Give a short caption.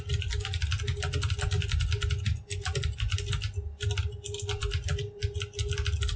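Typing on a computer keyboard: runs of rapid keystrokes broken by short pauses, over a faint steady hum.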